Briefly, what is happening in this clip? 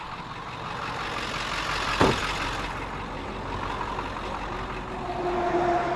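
A truck engine idling with a steady low hum.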